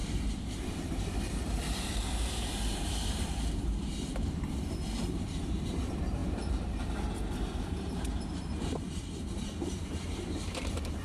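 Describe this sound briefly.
Covered hopper cars of a freight train rolling past: a steady heavy rumble of steel wheels on the rails.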